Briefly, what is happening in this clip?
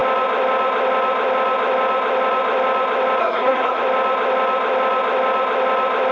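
Diesel locomotive engine sound from the onboard sound system of an MTH RailKing O gauge SD45 model, playing through its small speaker and held steady at one throttle notch, with no deep bass.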